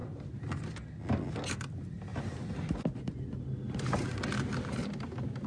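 Small metal clicks and clinks of a 12 mm wrench being fitted onto a T60 Torx socket on the oil filter adapter bolt, with one sharp click about three seconds in and a stretch of scraping after about four seconds.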